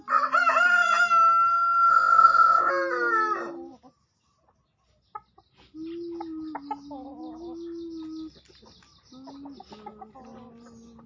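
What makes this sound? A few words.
rooster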